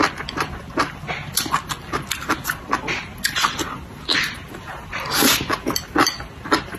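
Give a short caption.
Close-up mouth sounds of a person eating enoki mushrooms.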